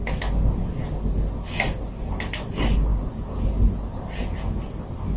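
A handful of sharp computer mouse clicks, several in quick pairs, over a low steady room hum.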